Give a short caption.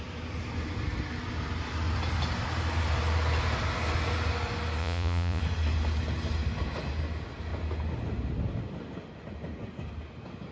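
The Seto Ohashi Anpanman Torokko, a diesel railcar set, passing close by on the track.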